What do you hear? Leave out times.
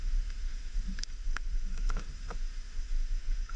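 Water sloshing and gurgling around a waterproof-cased camera dipped in and out of shallow sea water, over a steady low rumble.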